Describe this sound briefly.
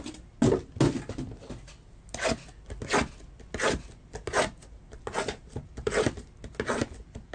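Sealed trading-card boxes being handled and opened: irregular scrapes, taps and crinkles of cardboard and plastic wrap.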